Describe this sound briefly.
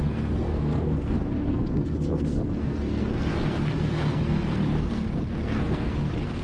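Jet ski engine running steadily under way, with water rushing and splashing against the hull.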